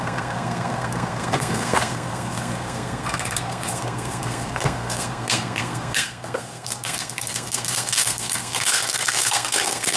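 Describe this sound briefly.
Trading-card pack wrappers crinkling and cards being handled and flicked through.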